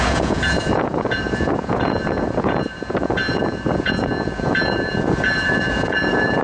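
Lash-up of BNSF and Norfolk Southern diesel locomotives rolling slowly past, engines running and wheels knocking over the rails. A bell rings over it about every two-thirds of a second.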